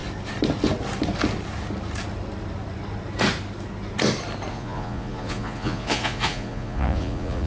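Heavy cleaver chopping through raw jackfruit onto a wooden block: a few light knocks about half a second in, two sharp loud chops in the middle, and a few lighter knocks later on, over a steady low hum.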